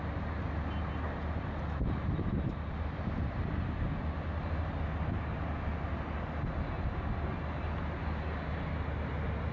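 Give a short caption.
Steady background roar of distant road and port traffic heard from high above.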